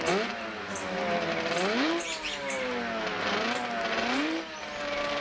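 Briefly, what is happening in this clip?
Motorcycle engine revving.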